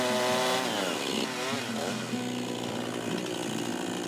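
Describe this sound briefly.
Echo two-stroke chainsaw cutting into a pine trunk near its base.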